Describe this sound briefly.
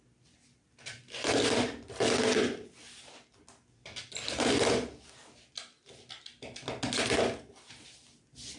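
Rotary cutter rolling along an acrylic ruler and slicing through cotton fabric layers on a cutting mat, trimming the edge.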